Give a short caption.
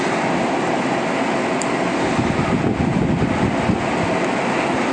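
Heavy rain pouring down, a steady dense hiss.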